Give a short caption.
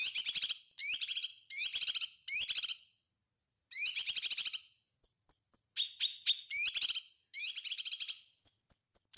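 A kinoi leafbird singing: a varied run of short, loud, high chattering phrases with pauses between them.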